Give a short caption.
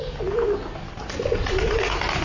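Pigeons cooing over and over in short, low phrases.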